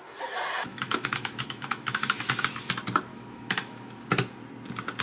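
Typing on a Royal Kludge RK61 compact mechanical keyboard: a fast run of key clicks starting about a second in, with a brief lull in the middle before the typing picks up again.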